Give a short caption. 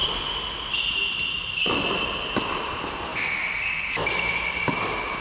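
Tennis rally on an indoor hard court: sharp knocks of racket strikes and ball bounces at irregular intervals, echoing in a large covered hall.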